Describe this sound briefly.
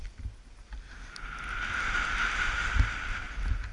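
Wind rumbling on a helmet-mounted camera's microphone, with crunching and scraping of boots and snowboard on snow. The scraping comes in several louder bursts.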